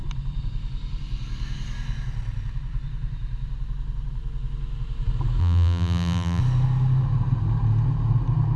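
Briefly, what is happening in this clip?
ATV engine running steadily while riding a rough dirt trail, heard from on the machine.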